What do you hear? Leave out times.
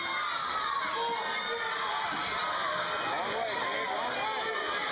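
Spectators, many of them children, shouting and cheering continuously, with many voices overlapping without a break.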